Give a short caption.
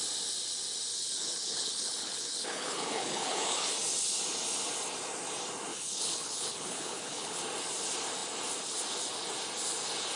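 Oxy-fuel brazing torch flame hissing steadily on a cast iron part as a flux-coated brazing rod is melted into a worn slot.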